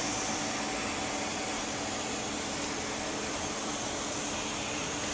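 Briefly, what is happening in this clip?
Steady, loud rush of jet aircraft turbine noise with several constant whining tones, unchanging throughout.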